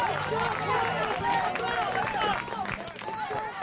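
Spectators' voices talking and calling out over one another, with scattered claps; the sound fades out near the end.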